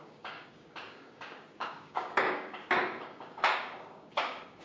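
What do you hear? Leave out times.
Table tennis balls clicking off the paddle, the table and the floor during serve practice.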